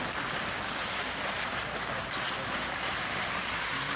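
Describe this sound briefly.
Ice hockey play on an indoor rink.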